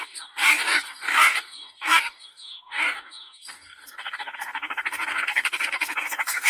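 Domestic goose honking: a string of short calls, roughly one every three-quarters of a second, then a fast rattling run of pulses for about two seconds, with more calls near the end.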